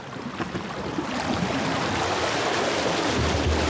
Kalaone Sea Walk, Alofi, Niue - Kalaone Reef